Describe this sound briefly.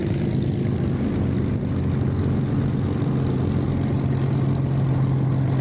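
Spitfires' V12 piston engines running at low taxiing power as the fighters pass close by, a steady, loud, low-pitched propeller-engine hum whose pitch shifts slightly as different aircraft go past.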